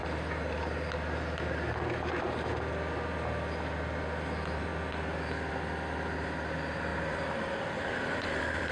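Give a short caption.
Construction machinery engine running steadily on a paving site, with scattered sharp clinks of stone setts being laid.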